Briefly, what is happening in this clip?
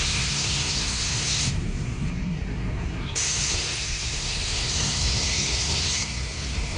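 Compressed-air spray gun hissing steadily as it blasts a mist of liquid, over a low steady hum.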